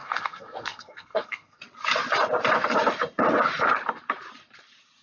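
Pages of a picture book being handled and turned close to the microphone: paper rustling with small clicks and crackles for about four and a half seconds, then fading out.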